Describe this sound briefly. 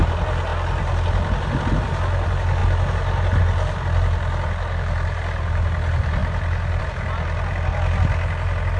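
Belarus 820 tractor's four-cylinder diesel engine running steadily under load while tilling a field.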